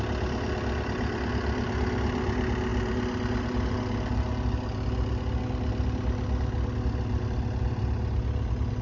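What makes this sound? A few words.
skid steer engine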